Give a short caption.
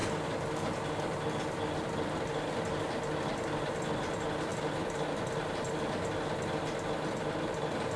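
Steam engine running steadily: a continuous mechanical clatter of its rods and valve gear over a steady hum.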